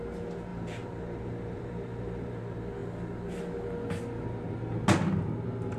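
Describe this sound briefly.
Steady hum and rumble of a Long Island Rail Road M7 electric railcar, heard inside its small restroom, with light rattling clicks throughout.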